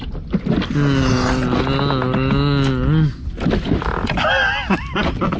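A man's voice holds one long, slightly wavering hum-like tone for about two seconds. A short exclamation with rising and falling pitch follows, over a steady low rumble.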